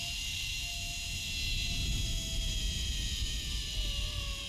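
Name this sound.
zipline trolley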